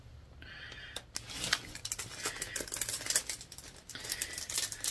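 Small clear plastic bag crinkling faintly in the hands as it is handled and opened, a scatter of short crackles.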